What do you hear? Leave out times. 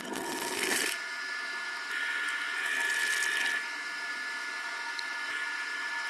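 Electric twin-shaft shredder running with a steady whine, its cutter blades chewing soft foam toy pieces in irregular bursts of squishing and crunching.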